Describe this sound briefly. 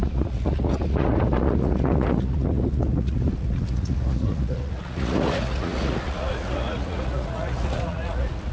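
Wind buffeting the microphone aboard a boat at sea, over a steady wash of water along the hull, with faint voices in the background.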